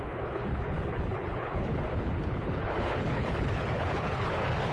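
F-15E Strike Eagle's twin jet engines at takeoff power, a continuous deep rumbling roar as the fighter lifts off the runway. The roar grows louder and hissier over the last couple of seconds.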